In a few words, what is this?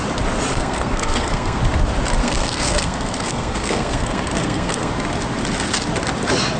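plastic packet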